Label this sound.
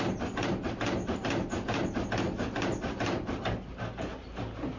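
power hammer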